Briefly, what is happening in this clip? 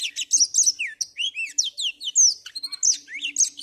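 Black-throated canary singing.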